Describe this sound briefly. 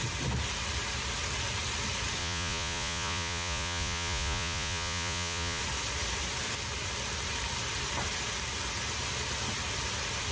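Ground beef patties and sliced onions sizzling steadily in a hot frying pan, with a few brief pops and clicks.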